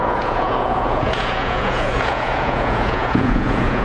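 Ice hockey play in an indoor rink: skates scraping the ice and sticks and puck clacking, over a steady murmur of crowd voices, with a thud about three and a half seconds in.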